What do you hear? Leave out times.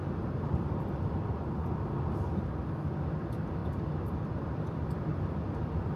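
Car driving at road speed.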